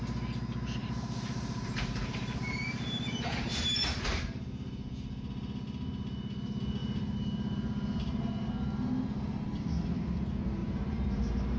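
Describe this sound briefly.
Inside a LAZ E183A1 trolleybus.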